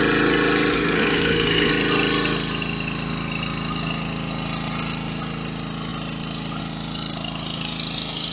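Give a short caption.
Robin Subaru 6 hp EX single-cylinder petrol engine running steadily under load, driving a portable water pump that feeds a fire hose.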